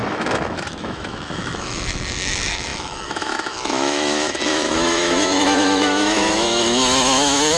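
Dirt bike engine running under throttle over rough ground, its pitch wavering with the revs; about halfway in it gets louder and climbs in steps as the rider accelerates.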